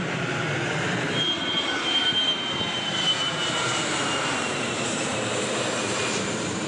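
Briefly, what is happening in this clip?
Jet airliner flying low overhead, its engines loud with a high whine that slowly falls in pitch as it passes.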